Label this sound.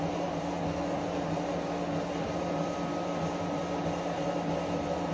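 machine hum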